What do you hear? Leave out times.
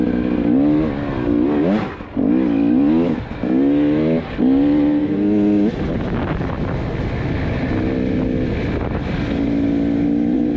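A 300 cc two-stroke enduro motorcycle engine running under load, its pitch rising and falling over and over as the throttle opens and closes and the bike shifts gears, with wind rushing past.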